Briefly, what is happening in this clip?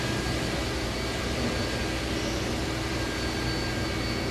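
Fadal VMC4020HT vertical machining center running: a steady mechanical whirring hum with a few constant tones held under it.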